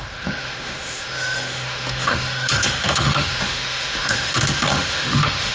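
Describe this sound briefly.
Adjustable wrench tightening a shut-off valve onto a water-supply stub-out, with short irregular metal clicks and knocks as the tool grips, turns and is repositioned, over a faint steady low hum.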